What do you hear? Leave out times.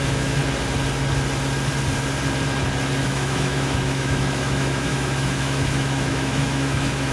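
Motorboat engine running steadily, a constant hum over an even hiss.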